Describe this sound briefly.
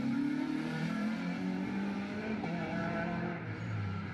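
Renault Clio II race car's four-cylinder engine revving hard under racing acceleration, its pitch climbing and dropping back at each gear change.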